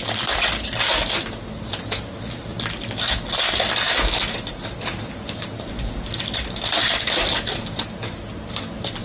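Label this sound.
foil wrapper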